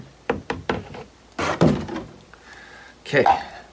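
Mostly a man's voice, ending with "okay" near the end. Between the words there are light knocks of a plastic bottle and jug being handled while liquid latex is poured.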